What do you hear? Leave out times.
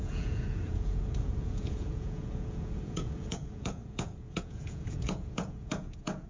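Engineer hammer striking an impact lug crimper mounted on a wooden block, crimping a butt splice onto a heavy battery cable.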